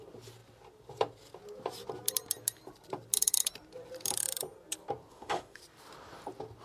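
Ratcheting hand tool clamping down on a 25 mm power cable: scattered pawl clicks, then a quick run of clicks just before the middle, followed by a short harsh rasp.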